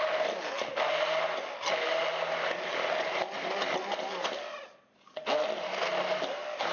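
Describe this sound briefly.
Electric stick blender running in a tall cup, puréeing banana, yogurt and peanut butter, with a steady motor hum.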